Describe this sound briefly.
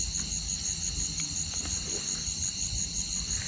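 Insects trilling steadily.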